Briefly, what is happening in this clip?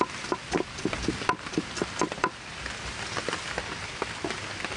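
A large kitchen knife cutting through pineapple flesh on a wooden chopping board.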